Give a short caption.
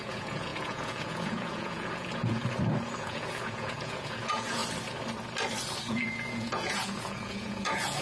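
A spatula stirring shrimp and squash chunks in simmering coconut milk, scraping and knocking irregularly against the pan, with a low steady hum underneath.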